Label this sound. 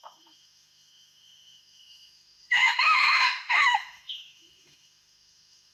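rooster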